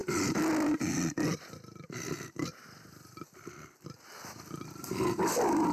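Leopard snarling and growling from inside a wire cage trap, furious at being caught: a loud bout at the start, quieter sounds in the middle, and another loud snarl about five seconds in.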